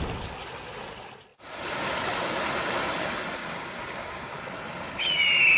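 Steady rushing of a waterfall and stream, with a sudden break about one and a half seconds in before it picks up again. Near the end a loud, high whistling tone that falls slightly in pitch comes in over the water.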